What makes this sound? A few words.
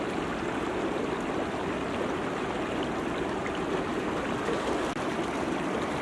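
river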